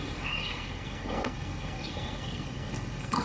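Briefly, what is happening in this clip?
Outdoor ambience of animal calls: many short high chirps and gliding whistles keep coming. A few sharp clicks break in.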